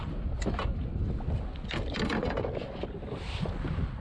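Wind rumbling on the microphone, with a few sharp clicks and knocks from gear being handled in a plastic fishing kayak, the loudest about two seconds in.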